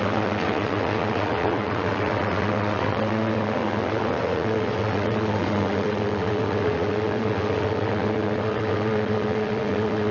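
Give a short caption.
Diesel engines of heavy demolition excavators running steadily.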